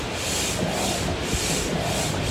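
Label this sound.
air pump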